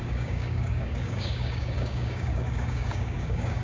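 Steady low background rumble, with one faint, short high chirp from a hummingbird about one and a half seconds in.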